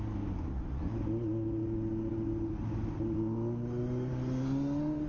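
Kawasaki Z900's inline-four engine and exhaust, heard from the rider's seat while riding in traffic. The engine note dips and picks up again about half a second in, then climbs slowly through the second half as the bike accelerates.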